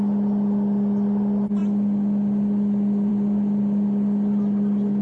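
Airliner cabin noise during landing: the jet engines and airflow make a loud, steady drone with a constant hum. The sound drops out very briefly about one and a half seconds in.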